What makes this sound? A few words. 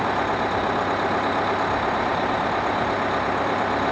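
bus engine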